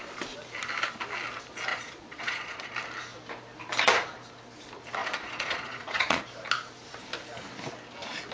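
Chunky plastic toy train cars clattering and knocking against each other and the laminate floor as they are handled, with a couple of louder knocks around the middle.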